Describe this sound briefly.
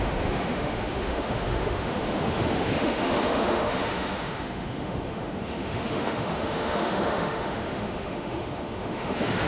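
Ocean surf: small waves breaking and washing up a sandy beach in a steady rhythm of swells.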